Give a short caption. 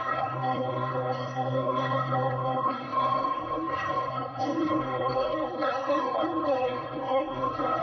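Augustin, the great church bell of the White Tower in Hradec Králové and the third-largest bell in the Czech Republic, ringing continuously. It strikes again and again, its deep hum and many overtones sounding on between strokes.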